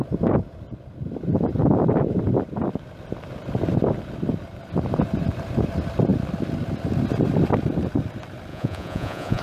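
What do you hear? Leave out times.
A 2008 Ford F250's 6.4L turbo diesel V8 running, uneven in level with irregular loud surges for the first two-thirds.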